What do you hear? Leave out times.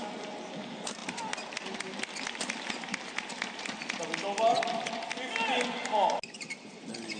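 Badminton rally: a quick run of sharp racket hits on the shuttlecock and shoe squeaks on the court floor, over voices in a large hall.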